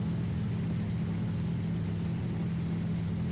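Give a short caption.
Light high-wing airplane's engine and propeller running steadily in level cruise flight: a constant low hum that does not change in pitch or loudness.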